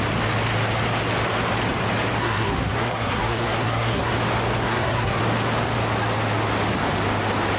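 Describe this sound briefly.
A truck driving through deep floodwater, its tyres pushing and splashing water in a steady rush over a low engine hum.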